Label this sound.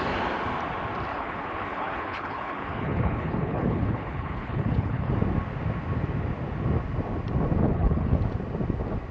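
jet airliner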